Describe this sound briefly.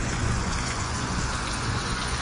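Heavy rain falling steadily on a corrugated metal roof.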